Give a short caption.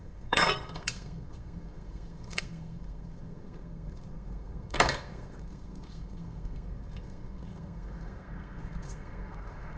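Stainless steel mixing bowl clinking again and again as a carcass is worked in it, about seven knocks spread out, some ringing briefly, over a steady low hum.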